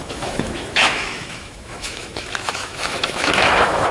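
Footsteps on a hard studio floor, a scattering of short taps, then a large sheet of paper rustling as it is handled near the end.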